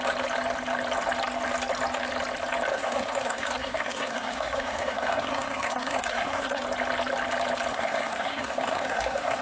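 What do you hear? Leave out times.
Water trickling and splashing steadily from the pump spout of a Kelkay 45030 'Playtime' garden water feature, falling into a bucket and down its stone-effect tiers.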